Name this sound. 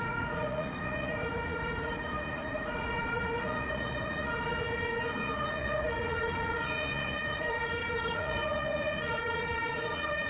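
fire engine siren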